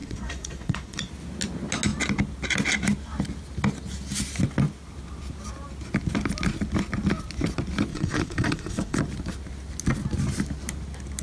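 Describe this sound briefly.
Irregular small metal clicks, taps and scrapes from a screwdriver driving screws into a small butane torch as it is put back together.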